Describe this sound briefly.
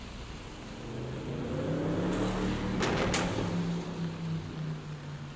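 Steady rain falling and splashing on wet pavement.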